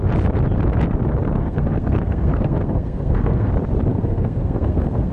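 Strong wind buffeting a phone microphone on the open deck of a moving ship, a loud steady low rumble with brief crackles from the gusts.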